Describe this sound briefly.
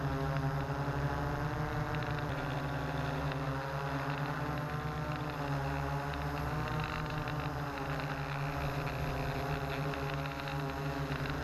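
Hexacopter's six electric motors and propellers, heard close up through the camera mounted on the craft: a steady, loud buzzing drone.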